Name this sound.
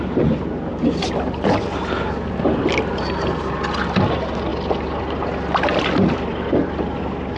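fish splashing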